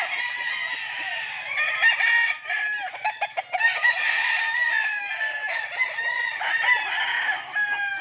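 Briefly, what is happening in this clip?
Several roosters crowing over one another, one call overlapping the next almost without a break.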